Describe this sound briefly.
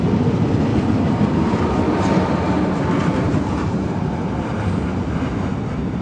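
A double-deck electric passenger train departing along the platform: a steady low rumble of wheels on rails.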